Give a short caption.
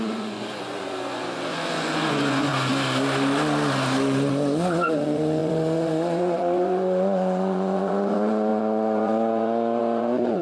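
Race car engine revving hard through a cone slalom, its pitch climbing and falling again and again as the driver accelerates, lifts off and changes gear between the cones, with tyre squeal.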